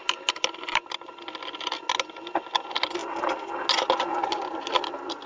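Scattered clicks and metallic clinks of a bench power supply's sheet-metal cover being handled and lifted off, with a screwdriver at the case screws; a sharp knock about half a second in is the loudest.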